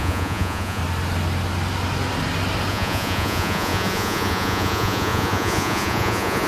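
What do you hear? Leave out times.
Steady outdoor road traffic noise.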